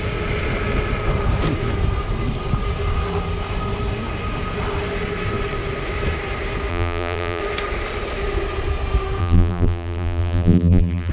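Wind rushing over the microphone and tyre noise while riding a Lectric e-bike on pavement, with the steady whine of its hub motor. The whine drops away about nine and a half seconds in, and a few heavier gusts buffet the microphone near the end.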